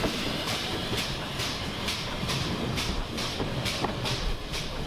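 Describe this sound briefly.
Steam train running.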